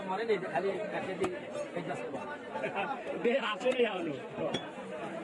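Several people talking over one another in the background, with a few short sharp clicks.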